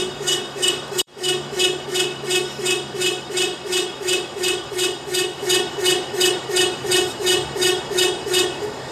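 Tipper truck's reverse warning horn beeping rapidly and evenly, about three beeps a second, over the steady hum of the truck's diesel engine. There is a brief cut-out a little under one and a half seconds in, and the beeping stops just before the end.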